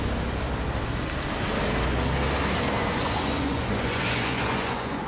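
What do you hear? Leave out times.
Cars driving off down a road.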